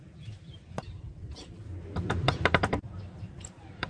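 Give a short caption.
Quick, light hammer taps on a carved wooden frame as small wooden pegs are driven in. The taps come in three short runs.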